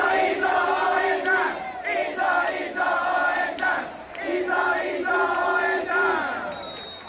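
Crowd of baseball fans singing a cheer chant in unison, in two loud phrases, the second ending about six and a half seconds in.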